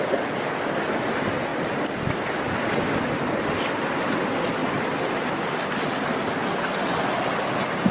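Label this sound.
river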